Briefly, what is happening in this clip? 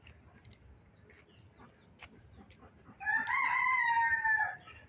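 A rooster crowing.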